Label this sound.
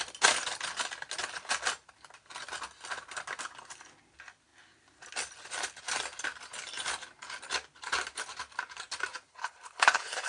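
hand tools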